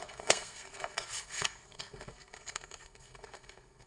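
Paperboard product box being opened by hand: the inner tray scrapes as it slides out of its cardboard sleeve, with a sharp tap about half a second in and rustling strokes for the first second and a half, then only light handling ticks.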